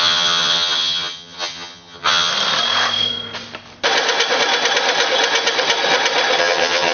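A hand drill spinning a hole saw in a tube notcher, cutting a fish-mouth notch into the end of a steel tube: a steady grinding with fast, even chatter, starting about three and a half seconds in. Before it come two shorter stretches of power-tool cutting noise with a high whine.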